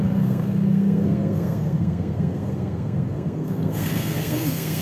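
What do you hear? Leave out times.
A steady low engine rumble runs throughout.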